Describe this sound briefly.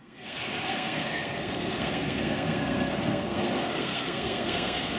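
Boeing 777's jet engines on final approach, a steady rushing drone.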